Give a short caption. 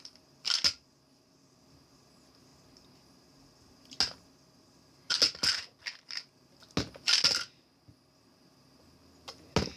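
Small plastic supplement bottles being flipped and landing on, or toppling off, a stack of bottles on a hardcover book and carpet.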